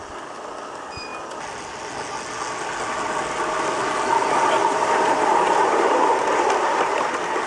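Garden-scale model electric train running on its track, its motor and wheels making a steady rolling hum. It grows louder as the locomotive comes close, peaking about halfway through, then stays loud as the freight wagons roll past.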